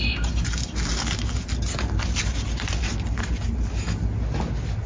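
Strut parts being handled by hand: faint rubbing with a few light, scattered clicks over a low steady hum.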